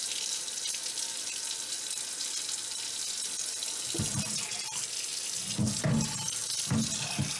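Kitchen tap running steadily into a cast iron oval roaster in a stainless steel sink. From about halfway, a chain mail scrubber works the baked-on barbecue crust under the water, with several short, loud knocks and scrapes.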